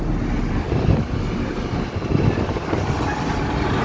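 Vehicle driving along a road, heard from inside it: a steady low rumble of engine and tyre noise.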